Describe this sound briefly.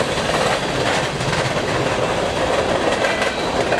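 Freight train of open-top hopper cars rolling steadily past close by: a constant rumble of wheels on rail with a continual clickety-clack of wheel clicks.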